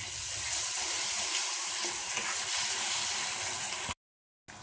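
Cornflour-thickened sauce sizzling in a hot pan just after extra water goes in, a steady hiss that cuts off suddenly just after four seconds in and comes back quieter about half a second later.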